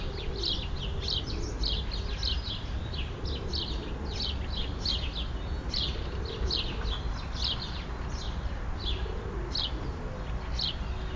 Covid 19 at Le Parc Południowy, est un parc paysager de la ville de Wrocław situé dans le sud de la ville (arrondissement de Krzyki - Quartier de Borek). Il a une grande valeur de composition et de dendrologie.
Parmi les spécimens remarquables du parc on peut citer : le taxodium (Taxodium distichum), le tulipier de Virginie (Liriodendron tulipifera), le noyer blanc d'Amérique (Carya ovata) et une espèce que l'on rencontre rarement en Pologne, le marronnier d'Inde à feuilles digitées (Aesculus hippocastanum Digitata).